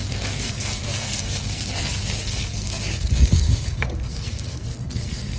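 Light food-handling sounds as sliced ginger and shallots are dropped onto a raw whole fish in a plastic bowl, with a dull thump about three and a half seconds in and a few faint small clicks, over a steady background hiss.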